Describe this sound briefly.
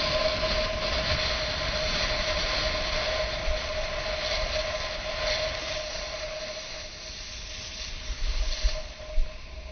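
Wind and sea water rushing over an action camera's microphone in the surf, with a steady humming tone underneath.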